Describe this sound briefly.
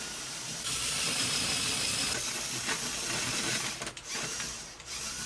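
Lego Technic vehicle's electric motor and gear train whirring and clattering as it drives and climbs a ramp, with a few brief breaks; after the last break the whir is quieter and steadier.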